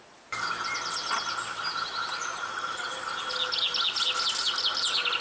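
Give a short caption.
Small songbirds singing.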